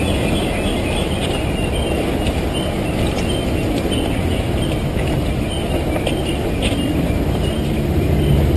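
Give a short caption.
Small birds chirping in the woods over a steady low rumble, with a few soft footfalls on a dirt path.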